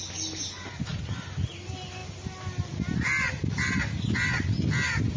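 A crow cawing: five harsh caws about half a second apart, starting about two and a half seconds in.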